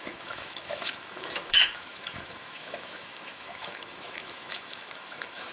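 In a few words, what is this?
cutlery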